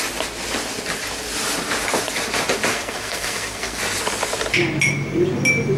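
Soft rustling of clothing with small clicks as a jacket is put on. About four and a half seconds in, a teaspoon stirs in a ceramic cup and clinks against its side three times, each clink ringing briefly.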